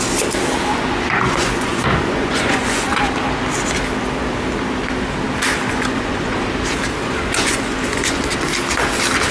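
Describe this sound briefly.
Unboxing handling noise from Apple packaging: cardboard trays and a sheet of clear plastic film being lifted and handled, giving scattered clicks and crinkling rustles.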